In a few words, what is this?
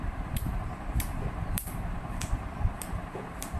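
kitchen utensils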